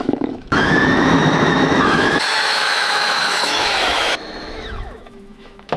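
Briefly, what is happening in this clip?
Electric food chopper running, chopping fresh chili peppers.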